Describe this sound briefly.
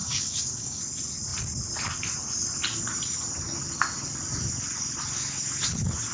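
Steady, high-pitched chorus of insects droning in dry forest, with a few short clicks over it.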